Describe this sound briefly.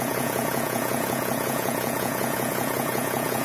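Tata 1613 truck's six-cylinder diesel engine idling steadily with its tappet cover off, just after being started. The freshly adjusted valve gear runs without tappet clatter.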